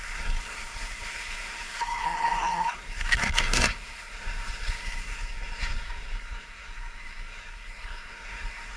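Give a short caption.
River water rushing and splashing against an inflatable raft running a rapid.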